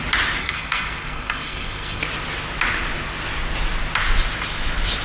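Chalk writing on a chalkboard: faint scratchy strokes with sharp taps at irregular intervals as the chalk meets the board.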